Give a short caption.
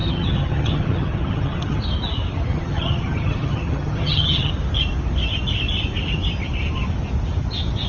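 Birds chirping in short, repeated bursts, over a steady low outdoor rumble.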